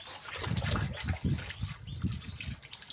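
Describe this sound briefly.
Clothes being washed by hand in a plastic basin: wet cloth sloshed, wrung and lifted from the water, with water splashing and dripping back into the tub.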